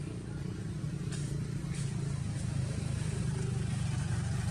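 An engine running steadily with a low rumble, growing a little louder about three seconds in.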